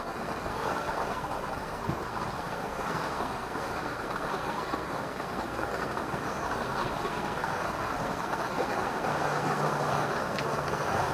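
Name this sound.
surf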